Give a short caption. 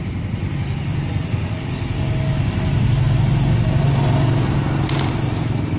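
An Alexandrine parakeet shaking out and flapping its wet feathers in a wire cage.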